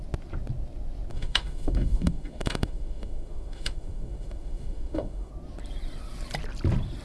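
Clicks and knocks from a boat rod and multiplier reel being handled as the rig is let down over the side, over a steady low rumble.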